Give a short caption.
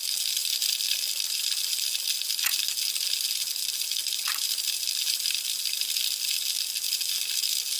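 Underwater sea ambience: a dense, steady crackle and hiss of tiny clicks, typical of snapping shrimp on a reef.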